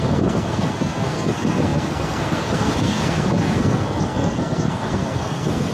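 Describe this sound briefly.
Wind buffeting the microphone of a moving motorcycle, in uneven gusts over the bike's riding noise.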